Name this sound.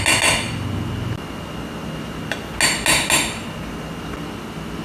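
spoon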